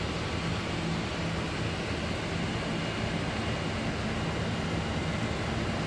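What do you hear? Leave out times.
Steady cockpit noise of a Boeing 747-400 in the climb: the engines and airflow make a continuous rush with a low hum.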